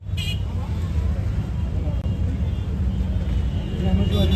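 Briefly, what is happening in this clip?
Busy night street traffic.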